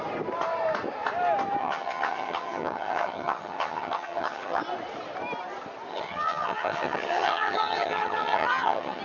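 High-pitched children's voices calling and shouting across a football pitch, several at once, busiest and loudest near the end, with a few sharp knocks among them.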